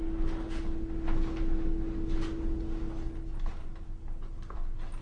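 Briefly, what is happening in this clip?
Film-score drone.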